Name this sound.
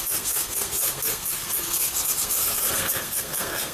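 marker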